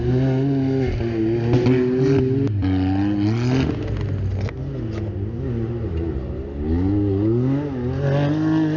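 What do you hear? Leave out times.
Off-road buggy engine revving hard under load, its pitch rising and falling again and again as the throttle is worked on a steep dirt slope.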